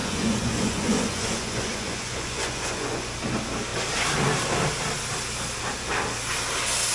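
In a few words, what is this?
pressure washer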